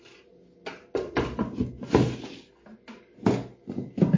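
A food processor's clear bowl and lid being handled and fitted onto the motor base: a string of short knocks and clicks with a brief scrape, loudest near the end.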